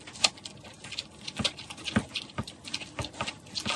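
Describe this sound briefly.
Metal fork stirring thick instant curry rice in a paper cup, working the curry roux into the rice: a run of small soft clicks and scrapes.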